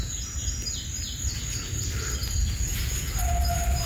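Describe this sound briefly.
Summer field ambience: a steady high insect drone.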